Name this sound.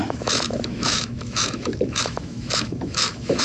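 fishing reel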